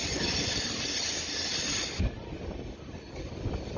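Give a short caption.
Deccan Express coaches' wheels squealing on the rails as the train climbs the ghat, over a steady rumble with clicks from the rail joints.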